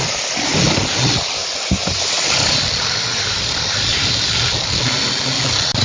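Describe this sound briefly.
A few light wooden knocks.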